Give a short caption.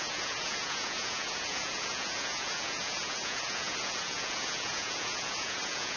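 Loud, steady rush of open-air wind over the microphone of a Boeing Stearman biplane in flight, mixed with the noise of its radial engine running, with no distinct engine note standing out.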